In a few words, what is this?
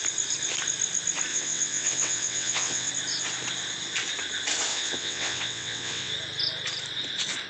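cricket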